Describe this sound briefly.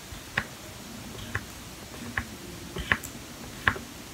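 Pen tip striking paper on a wooden table with each short stroke.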